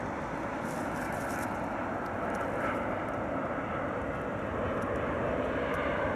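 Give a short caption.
Jet engines of a Southwest Boeing 737 rolling down the runway past the listener.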